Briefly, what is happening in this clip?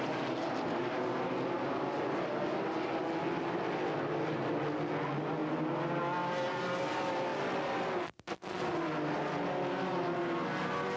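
A pack of stock race cars at full race speed, their V8 engines running hard with pitches rising and falling as the cars go past.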